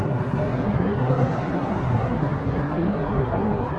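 Steady, even rumbling noise with no distinct events.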